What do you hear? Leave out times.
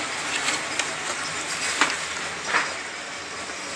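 Sharp clicks and knocks of a TV power supply circuit board being handled and lifted off its sheet-metal chassis.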